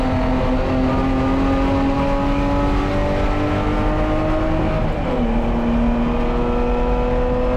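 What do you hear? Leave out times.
BMW E30 race car engine, heard from inside the cabin, running hard under racing load.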